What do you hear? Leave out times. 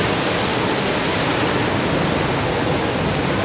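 Indoor waterfall: a column of water falling two storeys from the Rain Oculus's acrylic bowl and crashing into the whirlpool pool below, a steady, even rush.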